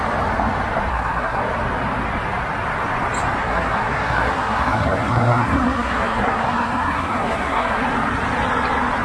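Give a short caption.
Steady urban street ambience of road traffic.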